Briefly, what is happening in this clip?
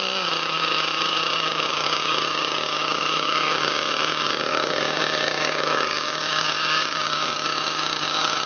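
A 1:8-scale nitro RC buggy's glow engine being started.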